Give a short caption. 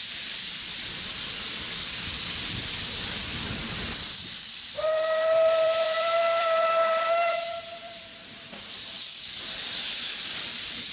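Isle of Man Railway Beyer Peacock steam tank locomotive running in with its cylinder drain cocks open, hissing steam steadily.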